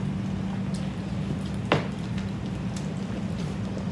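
Chewing and wet mouth sounds of people eating hoagie sandwiches, with one sharp click about two seconds in, over a steady low hum.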